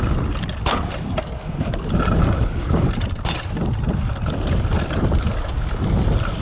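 Wind rumbling over an action camera's microphone as a mountain bike rolls over dirt jumps, with tyre noise on the dirt. Sharp knocks and clatter from the bike come about a half, one and a half, two and a half and three seconds in as it lands the jumps; the landings are a little rough.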